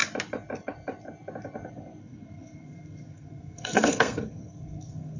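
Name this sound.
circuit board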